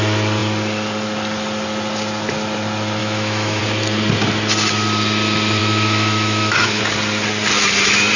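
Breville Juice Fountain Elite centrifugal juicer running with a steady motor hum, with a few brief harsher bursts of noise as produce is pushed down the feed chute and shredded.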